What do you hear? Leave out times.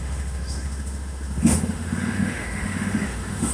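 Argo Frontier 6x6 amphibious ATV's engine running steadily as the machine drives into a tight skid-steer turn.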